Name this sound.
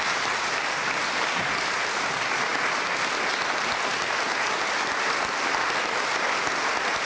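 applause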